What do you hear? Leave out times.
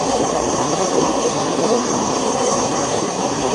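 3D-printed model gas turbine (jet engine) running steadily, a rushing hiss with a thin high turbine whine.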